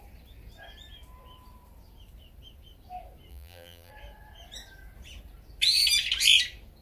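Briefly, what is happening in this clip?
Small wild songbirds chirping and calling in short, scattered notes.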